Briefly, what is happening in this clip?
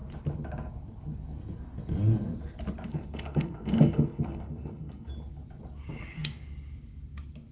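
Irregular clicks and light metal knocks as a screwdriver adjusts the binder-attachment bracket on an industrial sewing machine. A steady low hum runs underneath.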